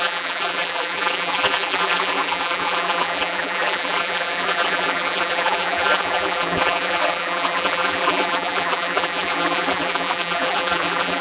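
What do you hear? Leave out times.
Water cannon spraying and splashing into a pool: a steady rushing hiss of falling water that slowly fades.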